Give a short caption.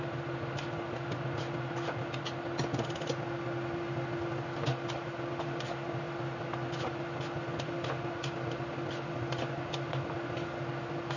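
A wooden spatula scrapes and knocks against a stainless-steel pan while stirring thick, sticky espasol dough, giving irregular light clicks and scrapes. Under it a steady hum runs throughout.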